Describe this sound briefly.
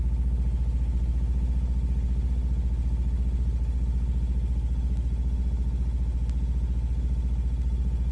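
Kawasaki Ninja 300 SE's parallel-twin engine idling steadily, run to circulate freshly added fuel stabilizer through the fuel system.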